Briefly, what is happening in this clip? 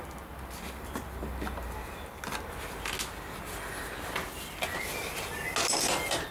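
Screwdriver and pliers prying and twisting stuck air-conditioning pipe joints off the condenser: irregular bursts of metal scraping and rubbing.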